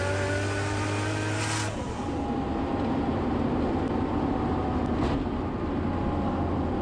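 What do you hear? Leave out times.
Nissan Skyline R33's turbocharged RB25DET straight-six, heard from the cabin, pulling hard through the gears.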